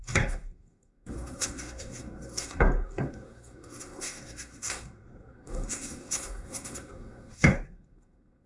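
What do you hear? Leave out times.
A kitchen knife cutting an apple on a wooden cutting board.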